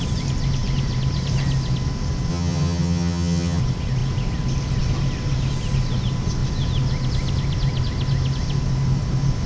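Outdoor ambience: a steady low hum under repeated trains of high, rapid ticking trills from small creatures, insects or birds.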